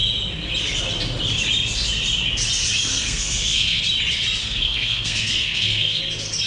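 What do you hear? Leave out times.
A flock of budgerigars chattering and warbling without a break, a dense mass of overlapping chirps with brighter, sharper calls standing out now and then.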